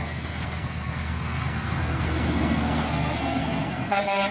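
Water tanker truck approaching and driving past, its engine and tyre noise growing louder, then sounding its horn in a few short toots near the end.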